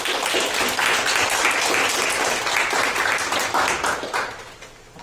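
Audience applause that starts suddenly, carries on densely for about five seconds, then dies away.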